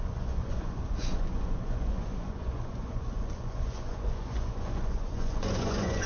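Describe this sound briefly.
Car cabin sound while driving slowly over packed snow: a steady low engine and tyre rumble.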